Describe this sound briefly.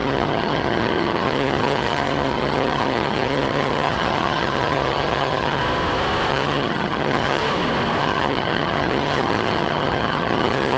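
Onboard sound of a 410 sprint car's methanol-fuelled V8 running at racing speed on a dirt oval.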